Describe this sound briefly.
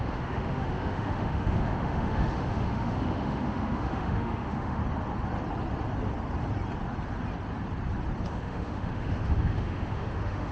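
Steady road traffic passing on a city street.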